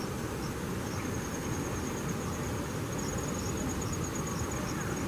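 An insect chirping in a continuous, rapid, high-pitched pulsing trill over a steady background hiss; the trill grows a little stronger about three seconds in.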